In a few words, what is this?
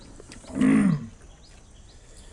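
vocal sound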